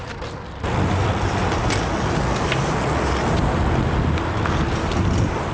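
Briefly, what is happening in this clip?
BMX bikes ridden on street concrete: tyres rolling, with sudden loud hits and clanks from landings and drops, over steady outdoor street noise.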